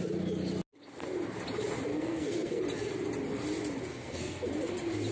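Domestic homing pigeons cooing: a string of low coos that rise and fall in pitch, repeating throughout. The sound drops out briefly about half a second in.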